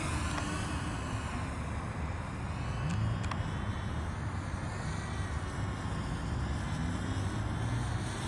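Walkera F210 FPV racing quadcopter flying at a distance, its propeller whine steady but sweeping up and down in tone as it moves, over a low hum. One short click about three and a half seconds in.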